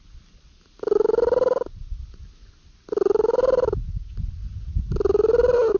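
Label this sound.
cat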